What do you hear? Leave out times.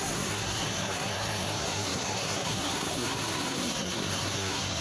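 Ford 641 tractor's four-cylinder engine running steadily under way on wood gas, with a steady drone. The mixture is running a little rich and the engine is missing slightly.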